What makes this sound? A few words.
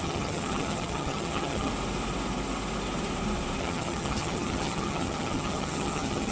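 truck engine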